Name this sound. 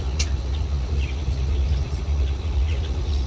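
outdoor ambience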